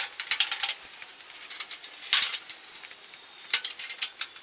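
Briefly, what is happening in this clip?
Sheet-metal clecos being pushed into holes with cleco pliers to pin a steel wheel-arch panel to a car body: irregular sharp metallic clicks and clinks in quick clusters.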